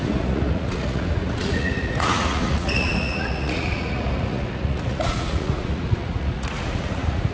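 Badminton doubles rally: rackets striking the shuttlecock in sharp hits roughly a second apart, with brief shoe squeaks on the court mat. Steady background murmur of voices in a reverberant hall.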